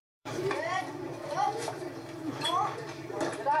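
Silence, then about half a second in the sound cuts in on spectators at a youth baseball game calling out, with repeated rising shouts and a few light metallic clinks.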